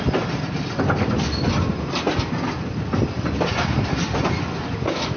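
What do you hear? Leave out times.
A passenger train heard from aboard, its coach wheels clattering over rail joints and points with a steady running rumble underneath, as it runs into a junction yard. The clicks come often and at uneven spacing.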